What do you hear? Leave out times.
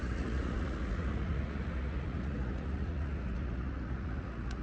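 Street traffic ambience: a steady rumble of cars on the road alongside.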